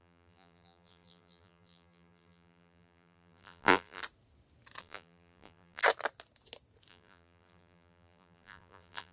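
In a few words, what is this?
plastic wrap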